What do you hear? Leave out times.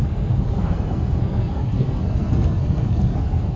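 Car driving, heard from inside the cabin: a steady low rumble of engine and tyres on a wet, slushy road.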